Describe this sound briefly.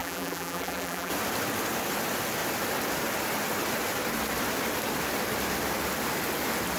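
Steady heavy rain falling, a dense even hiss of water on the ground and foliage.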